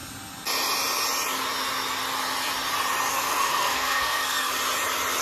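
Hand-held hair dryer blowing hot air over a freshly bathed cat's wet fur: a steady rushing noise with a low hum, stepping up sharply in loudness about half a second in.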